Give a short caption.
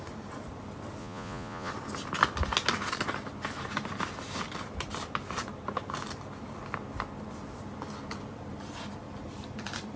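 Paper rustling and crinkling as a handwritten letter and thin paper envelopes are handled and folded, with scattered soft clicks.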